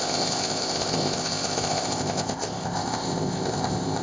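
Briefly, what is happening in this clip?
Maxitrak 3/4-inch scale live-steam traction engine standing in steam, with a steady low hiss and faint ticks.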